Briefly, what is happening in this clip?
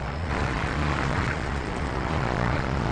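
Cloth rag wet with mineral spirits wiping glue overspray off a car's painted body and rear window glass: soft swishing strokes that come and go, over a steady low outdoor rumble.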